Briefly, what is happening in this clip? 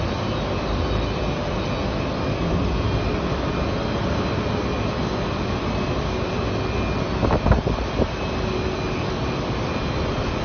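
WSFM-series extrusion laminating machine running, with paperboard web feeding through its rollers: a steady mechanical drone with a few steady tones.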